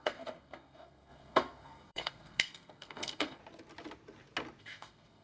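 Irregular knocks and clinks of hard objects being handled and set down, a dozen or so at uneven spacing, the loudest a short ringing metallic clink a little before the middle.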